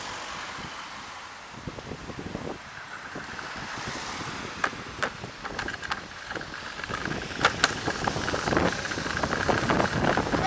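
Road traffic and wind noise heard from a bicycle-mounted camera as a car passes close, with a few sharp clicks about five and eight seconds in.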